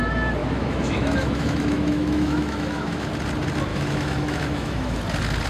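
Street crowd: many people talking at once over a steady low rumble of city traffic.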